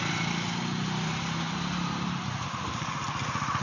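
A small engine running steadily at idle, a rapid even chugging with no change in speed.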